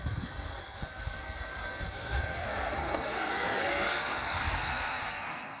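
Electric ducted fan of an 80 mm radio-controlled Dassault Rafale jet model whining as it is throttled up for the takeoff roll. Its pitch steps up about two seconds in and climbs to a high whine, loudest around three and a half to four and a half seconds in, then fades as the jet runs away down the runway.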